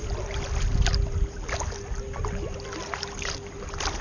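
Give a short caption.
Sea kayak being paddled on calm water.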